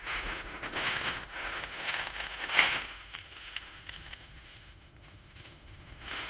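Footsteps crunching through dry fallen leaves, in quick uneven crackles for the first few seconds, dropping away in the middle and picking up again near the end.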